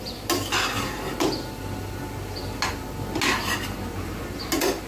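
A flat metal spatula stirring thick cooked vegetables in a metal pot. It clinks and scrapes against the pot's sides and bottom about five times at irregular intervals, with soft rustling of the vegetables between the strokes.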